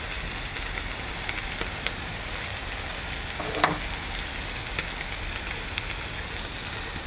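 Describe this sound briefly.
Chopped bacon sizzling steadily in a small frying pan, with occasional crackles.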